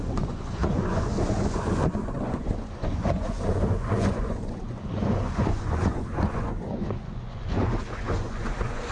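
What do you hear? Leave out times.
Wind buffeting a board-mounted camera's microphone, mixed with rushing water and spray as the surfboard planes along a breaking wave.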